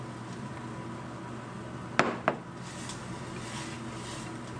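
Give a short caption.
Scallions sizzling in hot oil in a small saucepan on a gas stove, with stirring.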